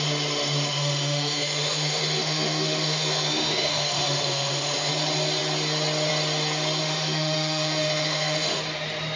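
Petrol disc cutter (cut-off saw) running steadily with an even, unbroken engine note while cutting the concrete floor over the grain-drying duct openings.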